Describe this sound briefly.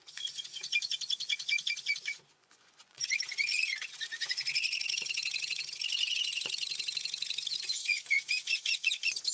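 Magic eraser sponge scrubbing a wet black plastic coffee-machine panel to rub off a sticker mark.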